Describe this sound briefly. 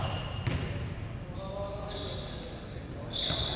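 Basketball game sounds echoing in a large gym: a ball bouncing on the wooden court among players' voices and calls.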